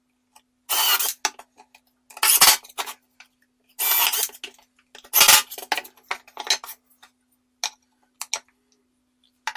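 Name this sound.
cordless drill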